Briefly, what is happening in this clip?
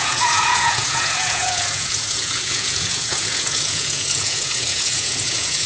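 Saltfish, carrot and onion stew sizzling faintly and steadily as it simmers in a non-stick frying pan.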